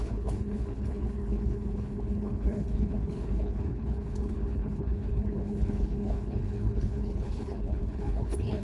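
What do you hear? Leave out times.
Cabin noise of a Boeing 737 MAX 8 taxiing: a steady engine rumble with a constant hum.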